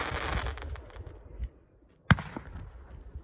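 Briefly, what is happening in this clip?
Consumer firework cakes (9-shot aerial repeaters) firing.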